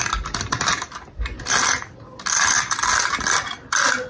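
The clockwork mechanism of a wind-up Space Explorer robot-and-cart toy being wound by hand: ratcheting clicks in repeated bursts of half a second to a second, with short pauses between.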